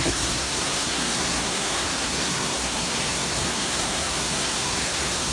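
Wachirathan Waterfall in heavy flow: a large volume of water falling down a tall rock face and crashing below, a steady, unbroken rush.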